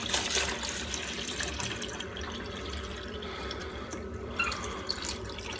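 Water pouring from a glass coffee carafe into the water reservoir of a filter coffee machine, a steady splashing trickle.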